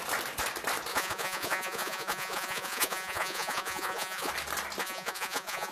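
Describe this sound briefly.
A group of people applauding, dense steady clapping.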